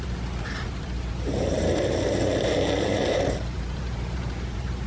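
A sleeping person snoring: one long snore starting about one and a half seconds in and lasting about two seconds, over a steady low hum.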